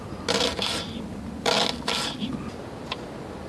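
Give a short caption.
Kitchen knife cutting on a wooden chopping board, slicing through a red onion: a few sparse taps.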